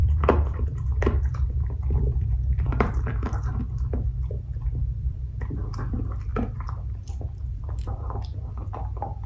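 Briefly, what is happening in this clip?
Dog chewing a rawhide bone: irregular sharp crunches and cracks as its teeth break the hide.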